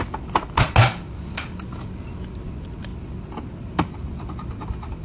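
Sheet-metal top cover of a Kia Stinger UVO car head unit being fitted onto its steel chassis: light metallic clicks and two sharp knocks close together about a second in, then a single click near four seconds as a screwdriver works a corner screw.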